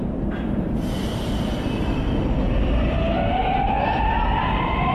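Metro train starting away from the platform: a low rumble that grows louder, with the traction motors' whine rising in pitch from about three seconds in.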